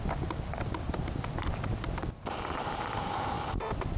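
Golden retriever eating dry kibble from a stainless steel bowl: irregular crunches and clicks of kibble against the metal, with a brief pause about halfway through.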